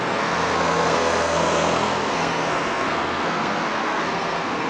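Road traffic passing on a wet road: a steady hiss of tyres on wet asphalt, with a low engine hum that stops about two and a half seconds in.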